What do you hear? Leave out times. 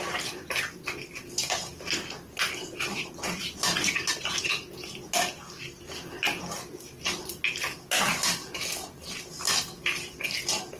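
Wooden spoon pressing and scraping boiled tamarind and dried plums against a stainless steel mesh strainer to force the pulp through, with many irregular scrapes and clacks.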